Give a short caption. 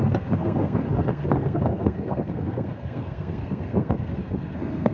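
Motorcycle engine running while the bike is ridden along a road, its pitch shifting a little as the throttle changes, with wind rushing over the microphone.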